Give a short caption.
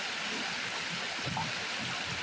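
A fast-flowing river rushing steadily.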